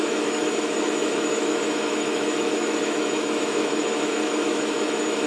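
Steady mechanical hum with hiss: an even whirring drone with a faint high whine that holds the same pitch and level throughout.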